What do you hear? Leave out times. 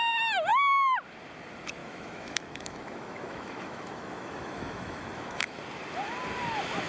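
Breaking surf rushing and churning around a waterproof camera held in the waves.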